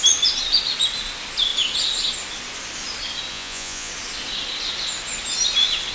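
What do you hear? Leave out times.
Several small birds chirping and twittering in quick, overlapping bursts, over a faint steady hiss.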